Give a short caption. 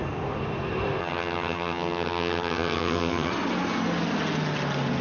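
Formation of an F-22 Raptor, F-15E Strike Eagle, F-86 Sabre and P-51 Mustang flying past overhead.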